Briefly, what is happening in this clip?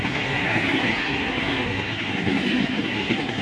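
CC 201 diesel-electric locomotive horn giving three short blasts as the train approaches.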